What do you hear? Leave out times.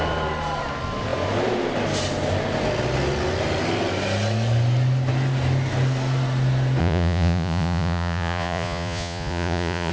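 Several school bus engines revving up and down, their pitch rising and falling again and again, with several sharp bangs and hisses as the buses collide in a demolition derby.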